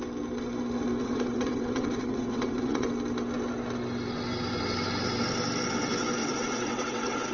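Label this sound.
drill press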